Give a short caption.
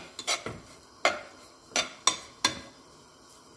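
Metal spoon stirring ground walnuts frying in a little oil in a nonstick pot: irregular scrapes and clinks against the pot's bottom and sides, with a few longer scraping strokes.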